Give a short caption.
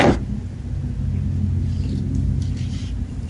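Hands handling and pulling nylon fishing line while tying a knot.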